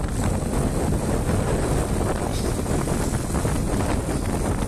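Wind buffeting the microphone over the steady running of a motorcycle cruising at about 50–60, a dense even rush with no change.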